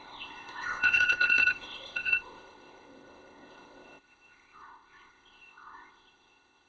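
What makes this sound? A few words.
phone alarm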